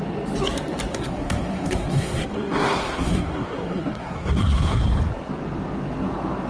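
Fingers rubbing and brushing a carved styrofoam surface and the phone held against it, with scattered small clicks and scratches. A louder handling bump comes about four and a half seconds in, over a steady low hum.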